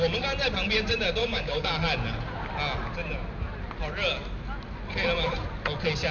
Taipei, Taiwan - Anti-nuclear activities
台北市 (Taipei City), 中華民國